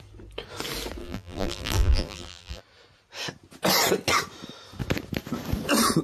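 A man who is ill coughing in several harsh bouts, the loudest about three and a half and five and a half seconds in.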